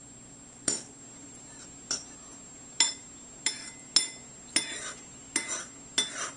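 Metal spoon scraping and clinking against a ceramic bowl while gathering up food: about eight sharp clinks, spaced irregularly and coming faster after the first few.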